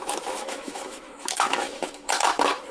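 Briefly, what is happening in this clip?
Cardboard snack box being torn open in short rips.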